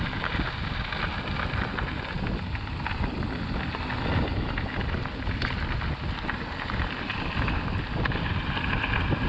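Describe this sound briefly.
Wind buffeting the microphone of a camera riding along on a Canyon Neuron mountain bike going downhill, mixed with the rolling and rattling of the bike on the trail.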